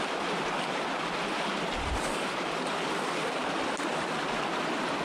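Small creek running over a shallow riffle: a steady rushing of water, with one faint click about three and a half seconds in.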